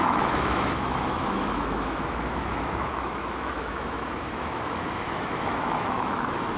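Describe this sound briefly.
Diesel buses running and pulling away among road traffic, the noise swelling and fading as vehicles pass.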